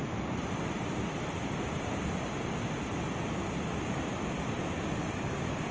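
Waterfall and whitewater rapids rushing over boulders: a loud, steady noise of falling water. It starts after about half a second of silence.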